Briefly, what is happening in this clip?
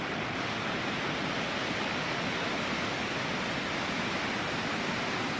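Swollen, muddy river in flood after heavy rain.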